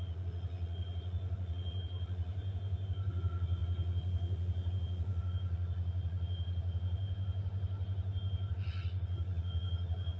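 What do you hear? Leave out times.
Diesel-electric locomotive engine running with a steady, pulsing low rumble as it approaches slowly along the track, with faint whines, one rising in pitch.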